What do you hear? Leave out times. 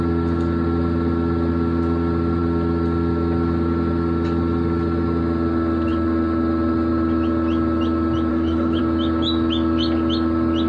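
Steady hum of an egg incubator's fan and heater.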